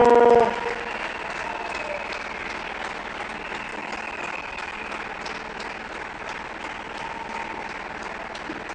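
A loud buzzing horn tone that cuts off under half a second in, then spectators applauding steadily.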